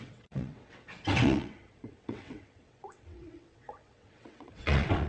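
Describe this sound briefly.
Four loud clunks and knocks of things being handled in a kitchen.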